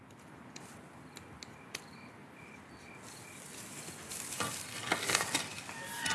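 Hay rustling and crackling in bursts as it is worked with a pitchfork, starting about four and a half seconds in. Before that it is quiet, with a few faint clicks and a faint, evenly repeated high chirp.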